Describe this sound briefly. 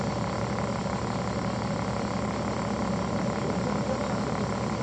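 Caterpillar C13 diesel engine of a NABI 40-foot transit bus running steadily, heard from the back seats inside the bus.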